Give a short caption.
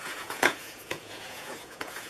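Cardstock being folded and its score lines pressed with a bone folder: faint paper rustling and scraping, broken by scattered short, sharp strokes.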